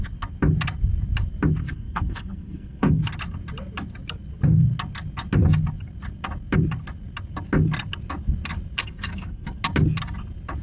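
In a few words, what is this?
wrench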